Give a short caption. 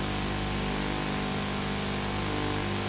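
Steady hiss with a low electrical hum: the background noise of an old home-video recording, with no hoofbeats or voices standing out.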